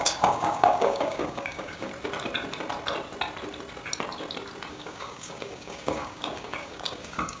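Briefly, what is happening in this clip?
Close-miked chewing of chalk.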